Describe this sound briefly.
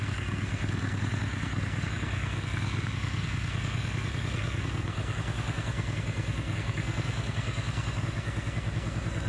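A few handling clicks and knocks.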